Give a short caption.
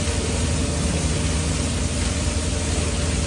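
Twin-shaft concrete batch plant mixer running during a wash-out, its motors and shafts giving a steady low hum while water jets spray onto the paddle arms with a constant hiss.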